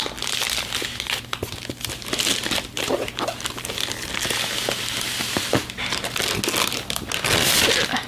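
Crinkling and rustling of a mailer envelope being pulled open and a cardboard box slid out of it, with many small irregular crackles.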